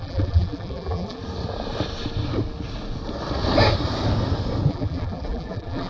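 Wind buffeting the microphone while riding a snowboard downhill, with the board's edge scraping over the snow. There is a louder scrape just before four seconds in.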